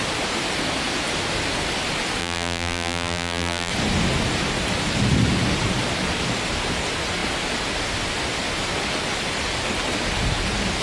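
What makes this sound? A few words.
noise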